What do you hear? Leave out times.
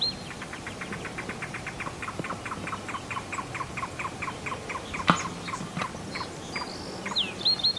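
A songbird singing outdoors.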